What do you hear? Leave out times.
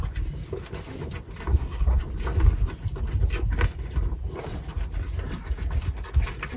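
A stag feeding with its muzzle in a wooden trough.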